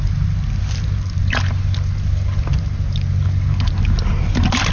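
Steady low wind rumble on the microphone, with a few brief rustles and knocks from a tilapia being handled over a plastic bucket, the loudest cluster near the end.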